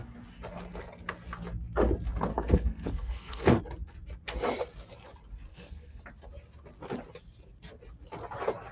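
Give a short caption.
Paper goods and other collectibles being handled and shuffled.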